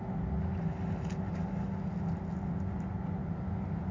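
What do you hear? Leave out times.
Steady low engine hum with a constant tone held over it.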